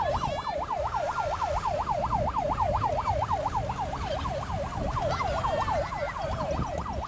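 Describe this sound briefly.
Police car siren in a fast yelp.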